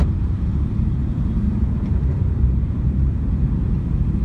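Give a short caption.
Sharp plastic clicks and knocks as the Honda N-VAN's folding seats are handled: latches releasing and seat panels being pushed and set down.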